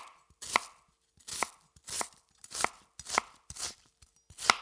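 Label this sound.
knocking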